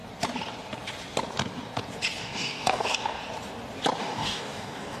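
Tennis rally on a hard court: a serve, then rackets striking the ball back and forth, with short sharp pops every second or so over a low, steady crowd background.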